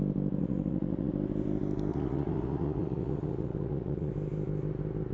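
Yamaha FZ6 Fazer 600's inline-four engine idling steadily through an aftermarket WR sport exhaust, with a deep tone.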